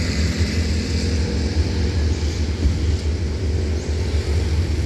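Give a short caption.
A diesel engine running steadily, a loud low rumble with a hiss above it.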